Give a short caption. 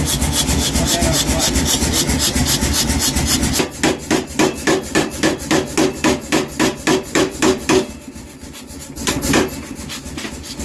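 Blacksmith's power hammer: a steady loud mechanical running noise.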